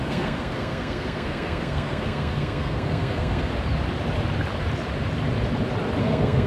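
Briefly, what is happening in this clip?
Steady low rushing of wind on the microphone and road noise while riding.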